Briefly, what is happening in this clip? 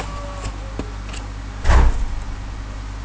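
A few knocks and clatters over a steady low hum.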